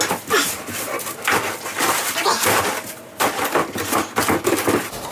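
Packing paper and cardboard rustling and crinkling as hands dig through a shipping box, with irregular sharp crackles and scrapes.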